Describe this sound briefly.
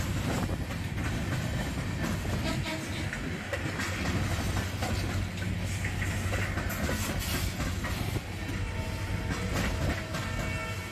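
Freight cars of a Norfolk Southern mixed manifest local rolling past: a steady rumble of wheels on rail with a run of clicks over the rail joints.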